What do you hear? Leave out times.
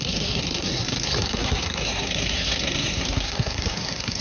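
A fishing boat's engine running steadily under way, with a fast, even throb.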